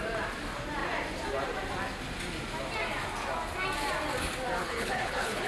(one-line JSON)
{"title": "宜蘭市南門里, Yilan City - In the fast food restaurant", "date": "2014-07-05 09:21:00", "description": "McDonald's, Ordering counter\nSony PCM D50+ Soundman OKM II", "latitude": "24.75", "longitude": "121.75", "altitude": "11", "timezone": "Asia/Taipei"}